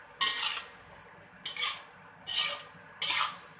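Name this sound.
wok spatula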